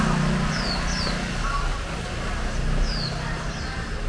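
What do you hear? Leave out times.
Street ambience.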